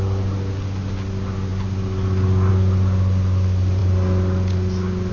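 Room tone dominated by a steady low electrical hum, with a few faint small clicks and light rustling of handling.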